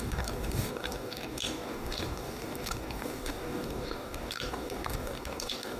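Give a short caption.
Close-miked chewing gum: wet smacks and sharp clicks coming irregularly, over a faint steady hum.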